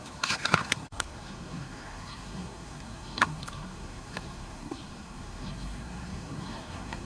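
Outdoor ambience: faint scattered bird chirps over a low steady rumble, with a brief burst of rustling about half a second in and a few soft clicks later.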